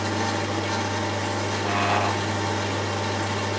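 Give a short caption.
Shimpo RK10 electric potter's wheel running with a steady hum while wet hands rub against the spinning clay as the bowl is thrown.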